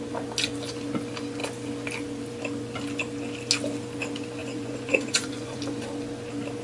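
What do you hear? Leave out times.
Close-miked chewing and mouth sounds of a person eating rice by hand, with scattered small sharp clicks and smacks. A steady low hum runs underneath.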